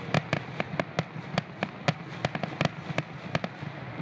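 Fireworks display: a rapid, irregular string of sharp pops and bangs, several a second, from aerial shells bursting, over a steady background noise.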